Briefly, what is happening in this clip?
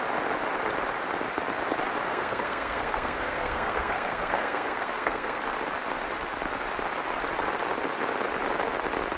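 Monsoon rain falling steadily: an even, unbroken hiss of a downpour.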